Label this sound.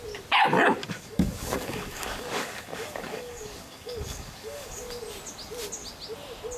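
dog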